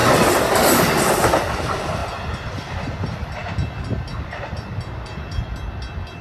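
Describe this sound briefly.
An Amtrak train led by an ACS-64 electric locomotive passes through the station at speed.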